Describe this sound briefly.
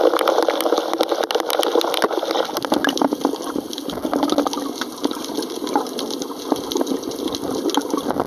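Sea water sloshing and rushing around a camera carried by a swimming snorkeler.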